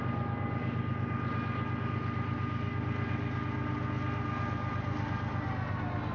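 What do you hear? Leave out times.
BNSF diesel freight locomotive passing close.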